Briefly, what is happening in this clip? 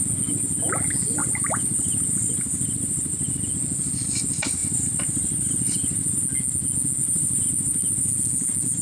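Insects trilling in one high, unbroken chorus over a low steady rumble.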